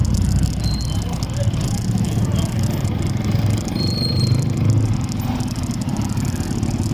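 Wind buffeting the microphone over a steady low rumble of a ride along a street, with two brief faint high squeaks.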